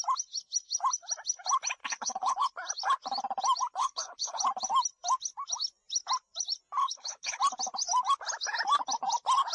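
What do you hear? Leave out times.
White-breasted waterhen chicks calling for their mother: a fast, continuous run of high peeping notes over a lower, rapid chatter.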